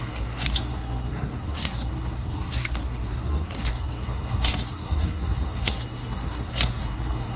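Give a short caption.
Sulcata tortoise biting and chewing a prickly pear cactus pad.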